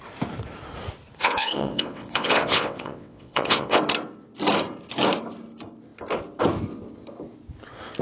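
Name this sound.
cant hook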